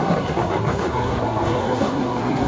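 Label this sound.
train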